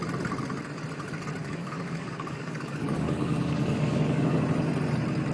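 An engine running steadily at idle, getting louder about three seconds in.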